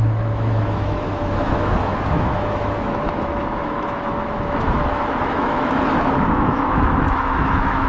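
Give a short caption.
Riding noise from a Kaabo Wolf King GT electric scooter: wind rushing over the chest-mounted camera's microphone and road noise, with a motor whine whose pitch rises and falls with speed.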